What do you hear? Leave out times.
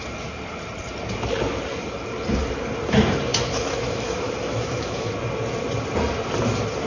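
Water running steadily, as from a tap or hose, with a few sharp knocks and clatters.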